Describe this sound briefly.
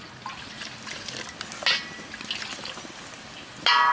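A metal cup knocking against a steel wok.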